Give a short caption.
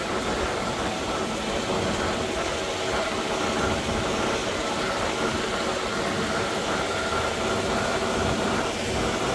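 Diesel engines of heavy road-building machines running steadily.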